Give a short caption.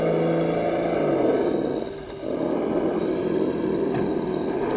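Electric motors and gearboxes of radio-controlled scale rock crawlers whining as they crawl, the pitch stepping up and down with the throttle and dropping out briefly a few times.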